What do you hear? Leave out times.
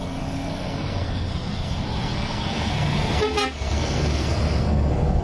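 Articulated lorries with diesel engines driving past close by, a steady low rumble.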